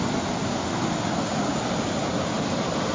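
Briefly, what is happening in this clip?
Sakura-no-taki waterfall rushing.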